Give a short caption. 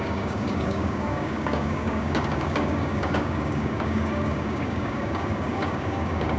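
Batter-coated chicken pieces sizzling steadily in hot oil over a low flame.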